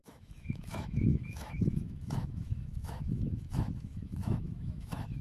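Large kitchen knife chopping spring onions on a wooden chopping board: a steady run of sharp knocks, about two to three a second. It opens with a brief loud noise that cuts off abruptly.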